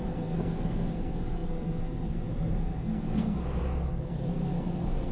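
International DT466E inline-six turbo diesel running steadily while driving, heard from inside the dump truck's cab as a drone over low rumble and road noise. The engine is running on a newly replaced injector. A single sharp click comes about three seconds in.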